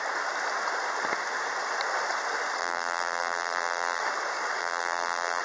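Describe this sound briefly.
Steady rushing noise.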